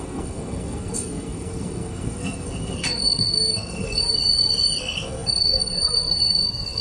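Passenger train running with a steady rumble, then wheels squealing against the rails: a high-pitched squeal starts about two and a half seconds in and comes and goes in stretches.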